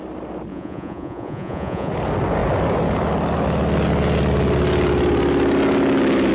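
Propeller aircraft engine droning as a low-flying plane passes on a strafing run. It grows steadily louder from about one and a half seconds in and then holds loud.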